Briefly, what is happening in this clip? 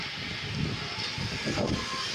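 Steady road and engine noise of a moving vehicle, heard from inside, with irregular low thuds and rattles as it goes over bumps.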